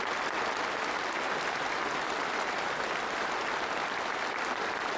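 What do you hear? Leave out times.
Large assembly of standing delegates applauding.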